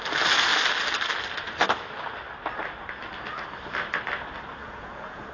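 Aerial fireworks bursting: a sharp bang at the start and another just before two seconds in, with crackling between them, then scattered pops and crackles thinning out.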